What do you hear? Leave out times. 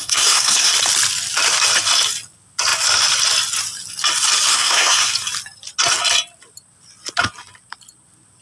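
Metal-tined rake dragging through gravelly earth and lumps of charcoal, scraping and clinking, as finished charcoal is raked out from under the soil covering of an earth burn.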